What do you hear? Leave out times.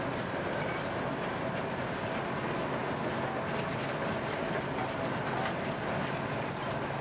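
Narrow-gauge train running steadily on its rails, wheels clicking over the rail joints, heard from an open wagon.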